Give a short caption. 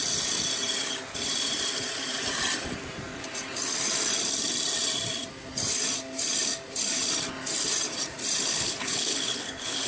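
Wood lathe motor running with a steady hum while a hand-held turning tool cuts the spinning laminated wood cylinder: a rough scraping hiss that comes and goes as the tool is pushed in and eased off.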